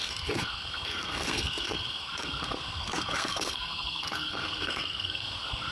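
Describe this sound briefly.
Plastic electrical parts (circuit breakers, outlets and switches) clattering and knocking together as a hand sorts through a bin of them: a string of sharp, irregular clicks.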